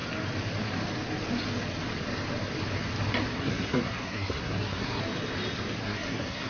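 Milky gravy simmering and bubbling around pieces of fried koi fish in an aluminium pan, over a steady low hum. A few light knocks of a wooden spatula against the pan come about three seconds in and again near the end.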